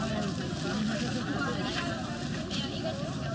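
Voices and crowd chatter at a busy night-market food stall, over a steady low background rumble.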